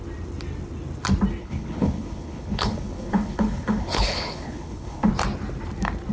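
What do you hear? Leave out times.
Slime being pressed and kneaded by hand on a tabletop: a dozen or more short, sharp squelches and clicking pops of trapped air at irregular intervals.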